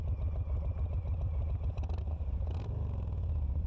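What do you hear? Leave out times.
Harley-Davidson Softail Standard's Milwaukee-Eight V-twin idling through aftermarket MCJ mufflers and a Screamin' Eagle high-flow air filter (a Stage 1 setup), a steady deep pulsing note.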